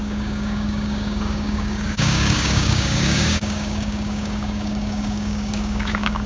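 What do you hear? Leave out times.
Car driving slowly over a rough dirt road, heard from the car: a steady low engine hum with a few faint clicks and knocks.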